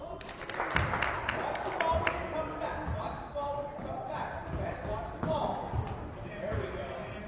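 A basketball bouncing on a hardwood gym floor during play: repeated sharp thuds, with voices of players and spectators echoing around the gym.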